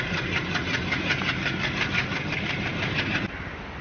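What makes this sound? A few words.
diesel locomotive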